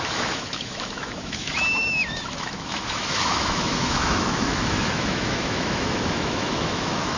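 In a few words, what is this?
ocean waves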